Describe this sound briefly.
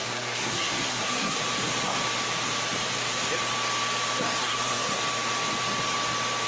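Steady rushing air noise of a running fan, with a thin steady whine and a low hum underneath.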